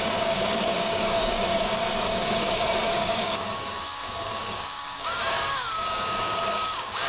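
Cordless drill spinning a valve against its seat in a Yanmar 2GM diesel cylinder head to lap it with grinding compound. The motor whine is steady, and its pitch shifts in steps a few times from about halfway through.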